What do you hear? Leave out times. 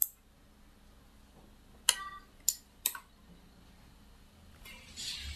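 Computer mouse and keyboard clicks.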